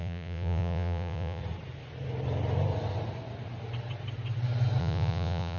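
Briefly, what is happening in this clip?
A motor engine running off-screen with a low, steady hum.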